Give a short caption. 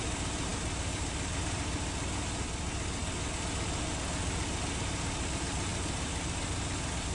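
Chevy engine idling steadily as it warms up from cold.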